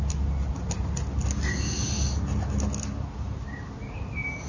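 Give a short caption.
Birds chirping in short calls off and on, over a steady low rumble, with scattered light ticks.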